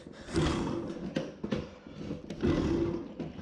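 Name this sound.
moped engine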